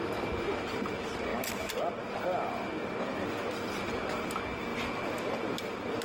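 Overlapping, indistinct chatter of a crowd of people, with a steady faint hum underneath and a few sharp clicks about one and a half seconds in.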